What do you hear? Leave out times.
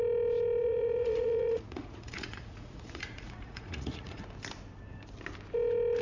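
Telephone ringback tone of an outgoing call not yet answered.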